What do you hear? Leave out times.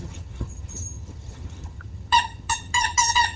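Squeaker inside a small plush unicorn toy squeaked over and over as a German Pinscher puppy chews it.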